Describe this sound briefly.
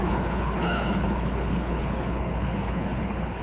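Miami-Dade Metrorail train car running along the elevated track, heard from inside the car.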